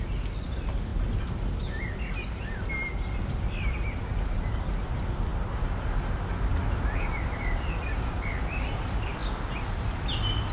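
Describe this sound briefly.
Small birds chirping and trilling in scattered bursts over a steady low rumble of background noise.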